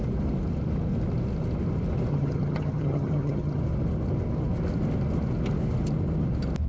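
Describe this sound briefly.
Heard from inside the cabin, a vehicle driving slowly along a gravel road: a steady rumble of engine and tyres on gravel.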